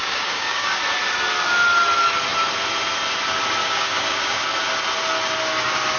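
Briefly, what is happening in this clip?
Makita corded electric chainsaw cutting into a block of wood: a steady motor whine over dense cutting noise, its pitch dipping slightly now and then as the chain bites under load.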